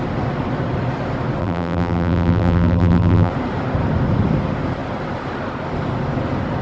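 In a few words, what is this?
ferry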